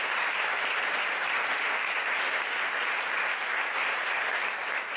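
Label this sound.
applause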